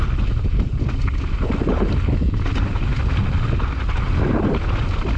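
Steady wind rumble on the camera microphone as a Specialized Kenevo SL e-mountain bike descends rocky gravel singletrack, with tyres crunching over loose stones and frequent short clicks and rattles from the bike on the rough ground.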